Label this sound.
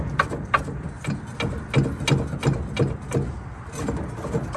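metal tool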